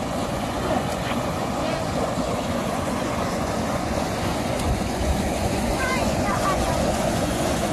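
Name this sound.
pouring water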